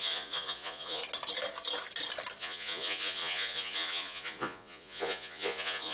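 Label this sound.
spoon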